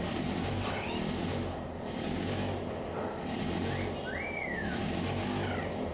Cl., Mompós, Bolívar, Colombia - La lora del taller
El taller del maestro artesano y orfebre Eligio Rojas. Tiene dos perros y una lora.